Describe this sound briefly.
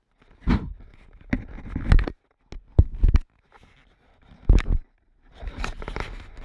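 Fingers handling a GoPro camera right at its microphone, bumping and rubbing against it: a string of irregular knocks and scrapes.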